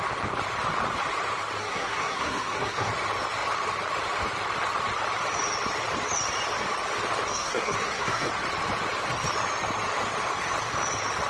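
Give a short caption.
Indian Railways passenger coaches of the 18478 Kalinga Utkal Express running along the track, a steady rolling rumble of wheels and rattling heard from an open coach doorway.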